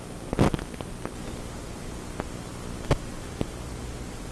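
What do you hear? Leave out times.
Steady electrical hum and hiss from an analog FPV video receiver's audio channel, recorded by the goggles' DVR, broken by about a dozen sharp, irregular crackling pops. The pops are typical of the analog signal breaking up.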